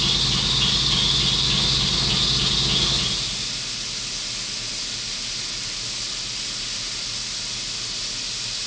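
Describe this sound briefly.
Doosan DNM5700L CNC mill face-milling titanium with a 3-inch Kennametal Dodeka Mini shell mill under flood coolant.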